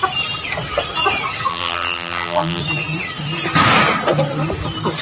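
Free-ranging chickens clucking faintly, with small chirps from other birds. About three and a half seconds in comes one sudden loud, harsh sound that fades within half a second.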